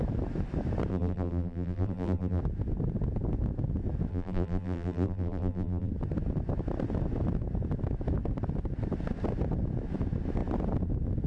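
Road and wind noise inside a moving car, picked up by a dashcam: a loud, steady low rumble.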